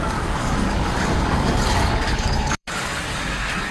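Town street noise with a steady low vehicle rumble. It breaks off for a split second of dead silence a little under three seconds in, then carries on.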